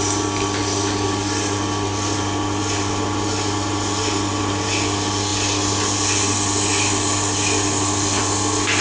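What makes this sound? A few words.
knife sharpener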